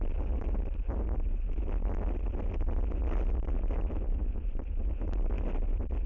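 Strong wind buffeting an outdoor microphone: a loud, steady low rumble with a noisy hiss above it.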